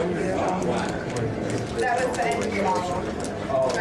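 Background chatter of several people in a busy pool room, with scattered sharp clicks of pool balls striking.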